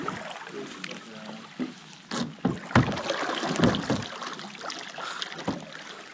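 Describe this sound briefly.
Canoe paddling on calm water: paddles dipping and pulling, with scattered short splashes and knocks of paddle against canoe, and faint distant voices early on.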